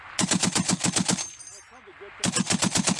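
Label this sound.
machine gun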